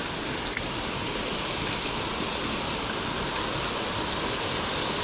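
Steady rush of water pouring over a small man-made rock spillway into a pool.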